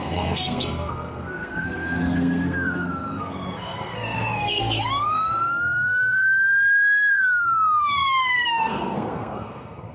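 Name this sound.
siren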